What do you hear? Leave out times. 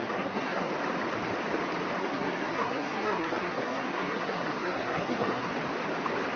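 Mountain stream rushing steadily over rocks in a shallow riffle.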